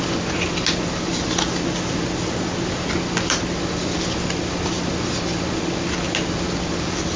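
Thin paper game cards being flicked off a deck one at a time, each card giving a sharp snap against the stack, three times, over a faint steady hum.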